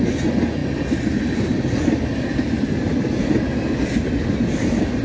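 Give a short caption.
Freight train tank cars rolling past on the track: a steady rumble with the wheels clicking irregularly over the rail joints.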